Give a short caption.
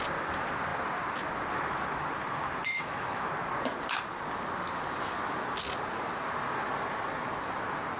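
Steady outdoor background hiss, with a few sharp clicks and a short clink of bowls and utensils being handled on the prep table.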